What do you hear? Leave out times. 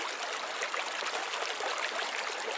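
Steady trickling, bubbling water from a small bowl reef aquarium's water circulation, with fine crackle all through.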